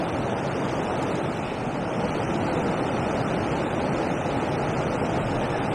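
Steady rushing of water pouring over a river weir, mixed with wind on the microphone.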